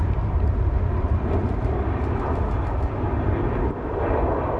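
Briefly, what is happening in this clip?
Jet engines of an Airbus A350-1000, Rolls-Royce Trent XWB turbofans, at takeoff thrust through the takeoff roll and liftoff.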